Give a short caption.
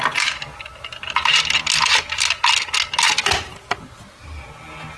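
Handling noise of a plastic-cased water-pump run capacitor and its wires being worked into the pump's terminal box: scattered sharp clicks and knocks.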